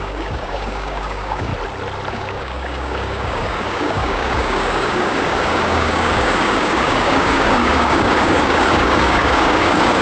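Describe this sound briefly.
Steady rush of running water from a waterfall spilling into a pool.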